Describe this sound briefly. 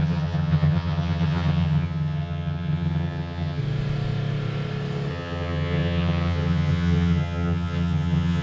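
Four-wheel-drive vehicle's engine revving hard under load on a steep off-road hill climb.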